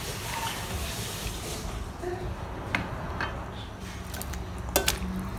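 Wooden spatula stirring soup in a stainless steel pot, with a few sharp knocks against the pot, the loudest near the end, over a steady low hum.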